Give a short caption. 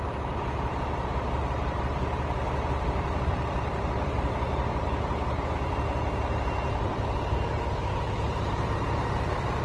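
Fire engine's diesel engine idling steadily, a constant low rumble.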